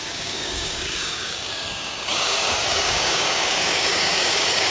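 Cordless drill running in rotary-only mode, boring a long 6.5 mm masonry bit through the mortar bedding under a tile ridge cap. It runs steadily and gets louder about two seconds in.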